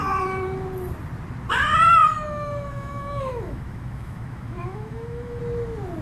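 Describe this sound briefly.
Female cat yowling during mating as a tomcat holds her down: three drawn-out cries.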